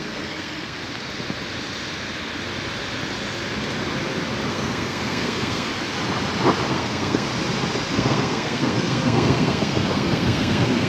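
Steady hiss of rain and wind, slowly growing louder, with a low rumble building in the second half and a single sharp tick about six and a half seconds in.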